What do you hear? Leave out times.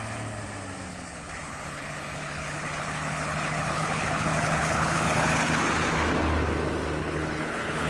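Large diesel bus engines running as buses drive up and pass close by, the sound swelling as each nears.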